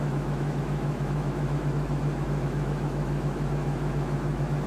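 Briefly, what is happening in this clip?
Steady, unchanging mechanical hum with a strong low tone and fainter overtones above it.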